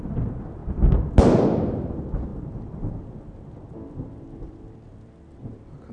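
Thunder: a sharp crack about one and a half seconds in that rolls away and fades over the next few seconds, over steady rain.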